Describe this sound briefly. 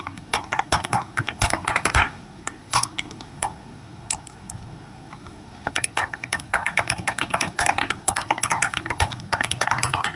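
Typing on a computer keyboard: runs of quick key clicks broken by a few short pauses.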